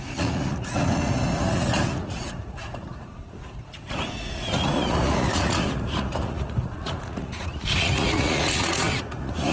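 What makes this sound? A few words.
power drill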